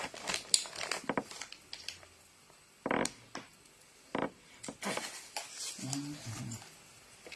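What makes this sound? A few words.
plastic bag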